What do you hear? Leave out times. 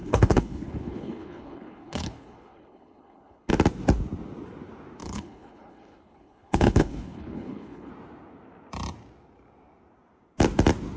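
A 365-shot fireworks cake firing.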